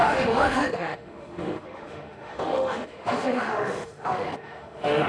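Indistinct chatter: people talking among themselves, the words not clear enough to make out.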